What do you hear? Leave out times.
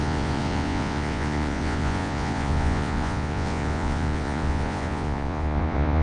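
Street ambience of road traffic.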